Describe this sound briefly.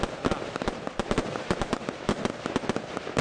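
A consumer fireworks cake firing in rapid succession.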